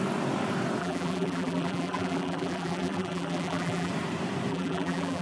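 Steady city road traffic: motorcycles and cars passing in a continuous rush of engine and tyre noise.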